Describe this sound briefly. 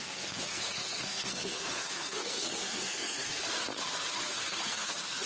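Small forest stream spilling over rocks: a steady rush of running water.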